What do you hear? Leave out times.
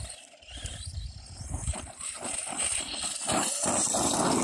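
Arrma Senton 4x4 RC truck's electric motor whining as it drives over a loose, rocky hillside, its tyres scrabbling and throwing gravel.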